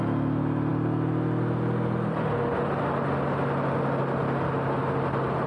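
Motorcycle engine running at road speed under a rush of wind, the engine note dropping to a lower steady pitch about two seconds in.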